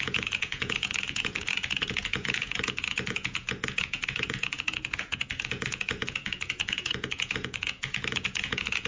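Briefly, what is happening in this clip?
Typing on an RNDKBD PLA60 60% gasket-mount mechanical keyboard with a POM plate, no case or plate foam, and stock Gazzew Boba U4T tactile switches. A few separate keystrokes come first.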